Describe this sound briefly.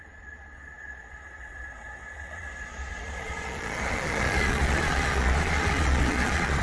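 Class 222 Meridian diesel-electric multiple unit passing through a station at speed.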